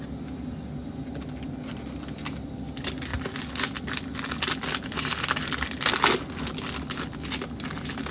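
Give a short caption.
Panini Prizm basketball card pack wrappers being torn open and crinkled by hand.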